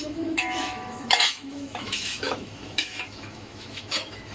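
Metal slotted spatula clinking and scraping against a metal wok while stirring, with a ringing metal clink about half a second in and a sharp knock just over a second in.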